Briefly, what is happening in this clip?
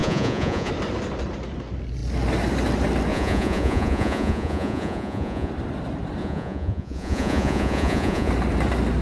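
Subway train running on its tracks with a steady rumble and wheel clatter.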